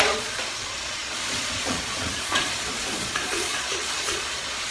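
Food sizzling in a frying pan on the stove, a steady hiss, with a few light knocks and scrapes of stirring.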